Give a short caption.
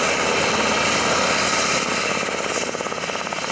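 Sikorsky UH-60 Black Hawk helicopter running on the ground with its rotors turning: steady, rhythmic rotor chop over the whine of its twin turboshaft engines.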